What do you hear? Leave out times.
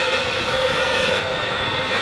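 Wood lathe running steadily, first with a hand-held turning tool cutting the spinning wooden vase.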